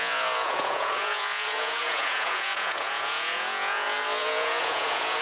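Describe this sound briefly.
LS1 5.7-litre V8 in a VP Holden Commodore held at high revs in a burnout, the rear tyres spinning and squealing. The engine pitch dips and climbs back several times as the throttle is worked.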